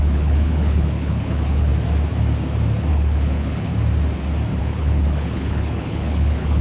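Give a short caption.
Steady rumble and hiss aboard a moving canal tour boat: wind buffeting the microphone over the boat's motor and the water. The deep rumble flickers unevenly.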